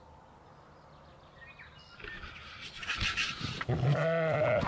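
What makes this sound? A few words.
sheep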